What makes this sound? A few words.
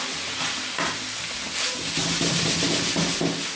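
frying pan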